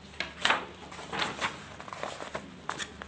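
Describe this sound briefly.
Paper rustling and scraping as a notebook is slid across a paper-covered table and set in place by hand.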